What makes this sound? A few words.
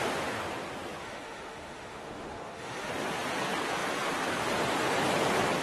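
sea waves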